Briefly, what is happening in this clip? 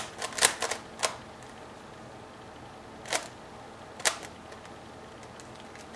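MF8 Megaminx puzzle being turned fast by hand in a speedsolve: quick runs of plastic clicking and clacking as the faces turn, in irregular bursts with short pauses between them.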